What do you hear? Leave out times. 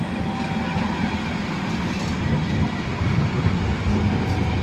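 Low-floor articulated tram running on a grassed track.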